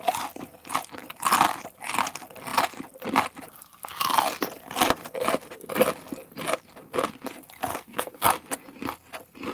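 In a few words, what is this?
chewing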